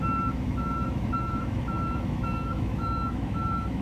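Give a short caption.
Heavy truck diesel engine running with a steady low rumble.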